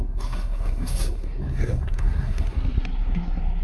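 Cabin noise inside a moving minivan: a steady low rumble of engine and tyres on the road.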